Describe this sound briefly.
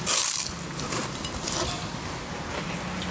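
Eating at the table: chewing and small clicks.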